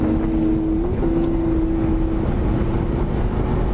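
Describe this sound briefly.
Nissan 240SX (S13) drift car's engine heard from inside the cabin, revving hard on track.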